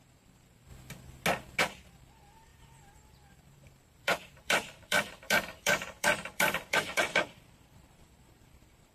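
Chopping at wood with a blade: two sharp blows, then after a pause a run of about nine quick blows, about three a second.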